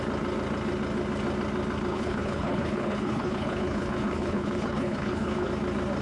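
Police van's engine idling steadily, an even, unbroken low hum.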